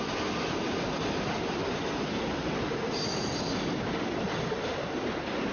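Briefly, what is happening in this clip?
New York City Subway trains moving through an underground station.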